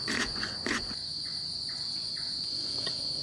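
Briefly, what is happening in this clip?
Crickets chirring steadily on one high pitch throughout.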